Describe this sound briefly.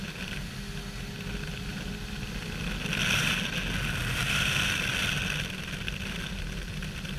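Kawasaki Versys 1000's inline-four engine running at highway speed, heard from onboard under a steady, heavy rush of wind on the microphone.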